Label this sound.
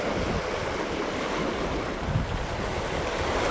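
ocean surf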